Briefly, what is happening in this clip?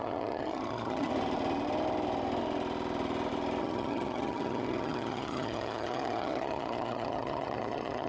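Dirt bike engine revving up and down again and again.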